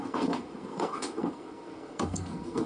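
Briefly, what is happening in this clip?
Machined steel parts knocking and clinking against a steel plate as they are set down and moved by hand.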